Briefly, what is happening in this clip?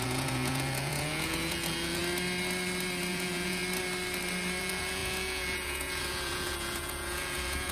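Small two-stroke nitro glow engine of a 1987 Kyosho Nitro Brute RC buggy running.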